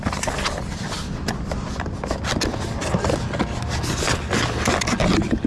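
Small objects being handled and moved about: a run of short knocks, clicks and scrapes, busiest about five seconds in, over a low steady background rumble.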